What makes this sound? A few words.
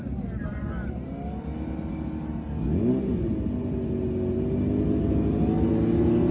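motorcycle engine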